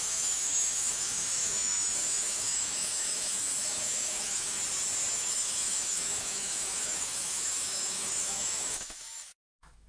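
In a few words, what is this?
angle grinder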